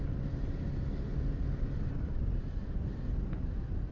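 TVS Raider 125's single-cylinder engine running at road speed under heavy wind rumble on the microphone. The engine's steady hum drops away under the wind about half a second in.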